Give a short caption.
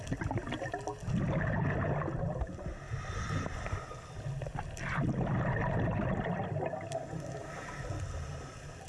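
Scuba regulator breathing underwater.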